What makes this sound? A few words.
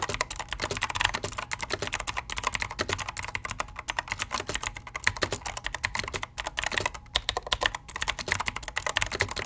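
mechanical keyboard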